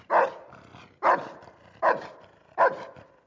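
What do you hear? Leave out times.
Doberman pinscher barking: a low growl first.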